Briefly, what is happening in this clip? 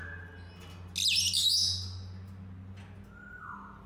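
Senegal parrots calling.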